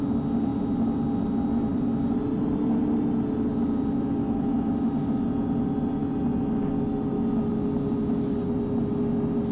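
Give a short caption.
MAN NG 323 articulated city bus's diesel engine and gearbox running steadily under way.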